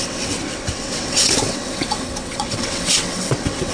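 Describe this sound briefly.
Paper and cardstock being handled on a cutting mat: scattered light taps and rustles as the pieces are set down and pressed.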